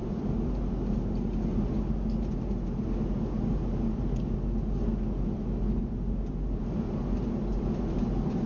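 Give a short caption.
Steady cabin noise of a Boeing 737-500 taxiing, heard from inside the cabin over the wing: the low, even hum of its CFM56-3 jet engines at taxi power, with a few faint clicks.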